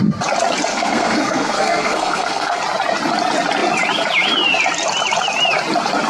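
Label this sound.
bird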